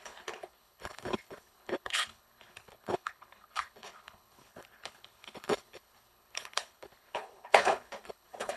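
Light clicks, taps and brief rustles of cardmaking tools handled on a tabletop: a stamping positioner and an anti-static powder pouch being dabbed over cardstock. The loudest rustles come near the end.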